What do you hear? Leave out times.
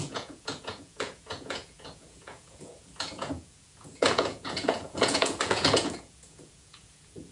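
A baby's hands patting and slapping a plastic high-chair tray: irregular light taps.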